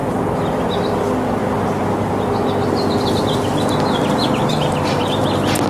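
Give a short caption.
A steady low mechanical hum, with the handling noise of a dog-worn camera on top.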